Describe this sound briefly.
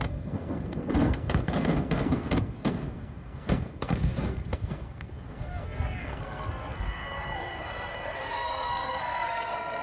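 Large fireworks fireball display going off: a couple of sharp reports.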